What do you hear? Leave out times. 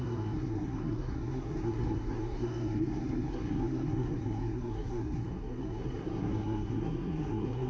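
Cockpit noise of an A-10 Thunderbolt II's two General Electric TF34 turbofan engines at takeoff power, a steady loud rumble with a constant whine as the jet rolls, lifts off and banks into a climb.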